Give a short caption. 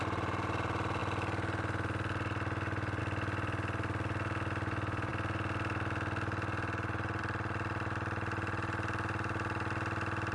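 Freshly rebuilt motorcycle engine running steadily at idle with the choke partly on, because it is starving for gas after having flooded.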